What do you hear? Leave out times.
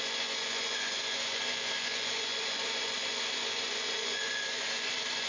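Belt grinder running with a steel cutlass blade held against the belt: a steady grinding hiss over a steady motor whine.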